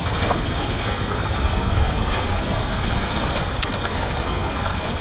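Steady rushing noise of wind buffeting the microphone over a flowing creek, with one sharp click about four seconds in.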